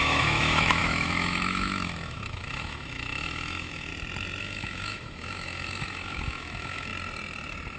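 Dirt bike's engine running close by, loudest about half a second in, its pitch dropping off around one and a half seconds in, then fainter and steadier as a motorcycle climbs a distant slope.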